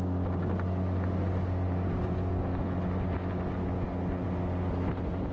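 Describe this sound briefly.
Mercury 25 HP four-stroke Bigfoot outboard running steadily at cruising speed, driving an aluminium jon boat, with wind buffeting the microphone.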